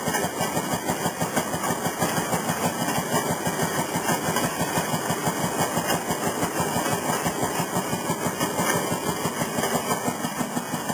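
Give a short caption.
Fairmont M-19 railroad motorcar's single-cylinder two-stroke 5 hp engine running steadily while the car is under way, a rapid, even putt-putt of firing strokes.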